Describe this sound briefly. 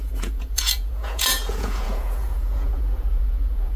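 Soft rustling of suede goatskins being handled, broken by several sharp clicks and snaps.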